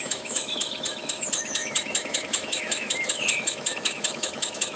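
Small wig-wag oscillating engine running the model lathe, its exhaust beats making a quick, even ticking of about six beats a second. A few faint high chirps are heard over it.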